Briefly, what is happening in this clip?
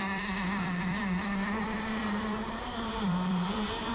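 Small two-stroke nitro glow engine of an RC boat, a Kyosho GT32 marine, running on the water with a steady pitched drone. Its pitch dips and rises again several times.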